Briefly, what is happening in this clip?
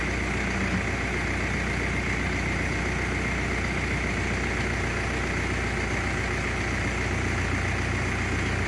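Tractor engine idling steadily while its hydraulics lift and lower the disc harrow's transport wheels.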